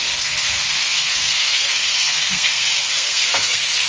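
Meatballs and hot peppers frying in a pan: a steady crackling sizzle, with a small tap about three and a half seconds in.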